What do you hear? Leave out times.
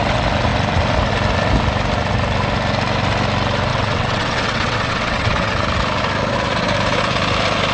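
Walk-behind sod cutter's small petrol engine running steadily as the machine cuts strips of turf.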